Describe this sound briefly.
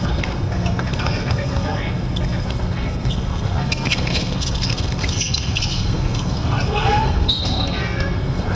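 Handball players shouting and calling to each other during play, with scattered knocks of the ball and feet on the court over a steady low rumble.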